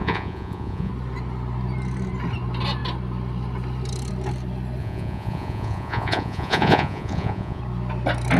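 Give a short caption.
JCB 3DX backhoe loader's diesel engine running steadily under load as the backhoe digs and dumps soil. There are several sharp clanks and knocks from the bucket and boom.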